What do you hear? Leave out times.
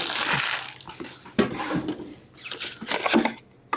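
Hockey card pack wrappers being torn open and crinkled by hand, with the cards handled.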